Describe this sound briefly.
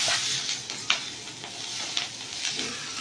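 Vegetables stir-frying in butter in a kadai: a steady sizzle.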